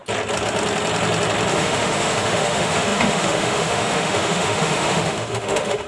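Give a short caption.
Electric domestic sewing machine stitching layered fabric strips together.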